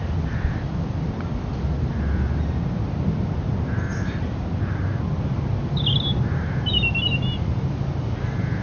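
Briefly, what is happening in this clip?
Outdoor ambience of birds calling.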